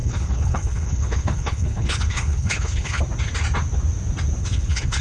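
Scattered light clicks and taps of chair parts and assembly hardware being handled, irregular and in small clusters, over a steady low hum and a faint steady high whine.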